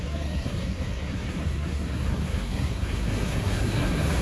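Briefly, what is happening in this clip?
Freight cars of a long mixed manifest train rolling slowly past: a steady low rumble of steel wheels on rail. Two brief high wheel squeals come late on.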